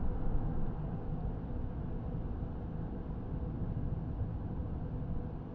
Jūrmala, Latvia, sculpture Jurmala Globe
listening to globe sculpture with contact mics